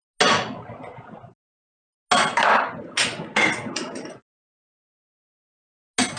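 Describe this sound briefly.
Sharp knocks and taps of a hand tool against the delta 3D printer's bed and printed part, each ringing briefly.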